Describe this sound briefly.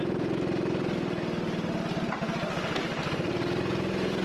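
An engine running at a steady speed with a rapid, even pulsing beat.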